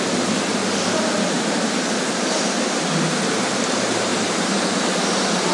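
A steady, even hiss of rushing noise, like blowing air.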